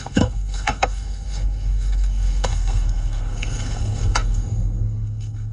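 Hands handling a GPS aerial and its thin cable: a few light clicks and soft rustles, the loudest about a second in and again past four seconds, over a steady low hum.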